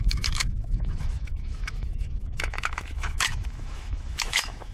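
Metallic clicks of .45 ACP cartridges being pressed one by one into a Hi-Point pistol magazine, then two sharper clacks about four and a half seconds in as the pistol is handled and loaded. Low wind rumble on the microphone runs under them.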